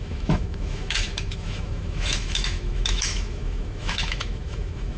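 A screwdriver clicking and scraping against the metal gear housing of an angle grinder while prying the armature loose: a few faint, sharp clicks spread out irregularly.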